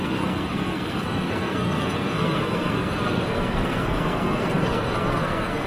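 Embraer E190 jet airliner's twin turbofan engines running, a steady rumble that swells slightly about three and a half seconds in.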